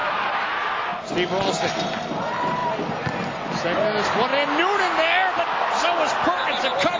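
Soccer TV broadcast: a man's play-by-play commentary over continuous stadium background noise, with a few short knocks.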